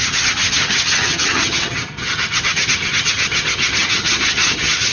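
220-grit sandpaper rubbed by hand in quick back-and-forth strokes over super-glue-and-baking-soda filler on a cracked plastic dash pad, smoothing the hardened repair, with a short pause about two seconds in.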